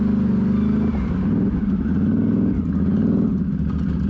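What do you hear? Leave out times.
Can-Am Renegade XMR ATV's V-twin engine running under throttle while riding, its pitch rising and falling with the throttle.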